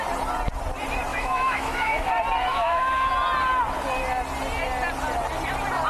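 Distant voices of softball players calling and chattering from the field and dugout. A long drawn-out call comes about three seconds in, and one sharp knock a little under a second in.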